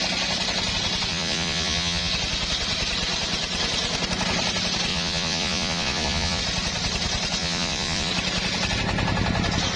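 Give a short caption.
Homemade engine-driven circular sawmill running: first the engine's steady hum with the blade spinning free.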